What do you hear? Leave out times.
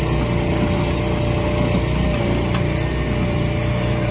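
Engine running steadily, driving the hydraulics of a tilt-bed shed-hauling trailer.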